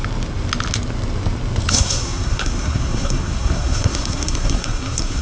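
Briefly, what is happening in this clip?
Charcoal catching fire in a barbecue grill: scattered small crackles and plinky pops from the coals over a low, steady rumble of flame.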